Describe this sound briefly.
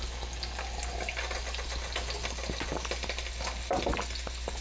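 Eggs frying in avocado oil in a pan, with a steady sizzle and fine crackle. A few sharp taps and knocks are heard over it.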